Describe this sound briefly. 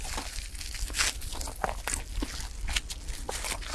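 Close-miked crinkling and crackling of clear plastic cling film wrapped around a block of purple sticky rice as it is handled and peeled back, mixed with chewing and wet mouth clicks from eating it.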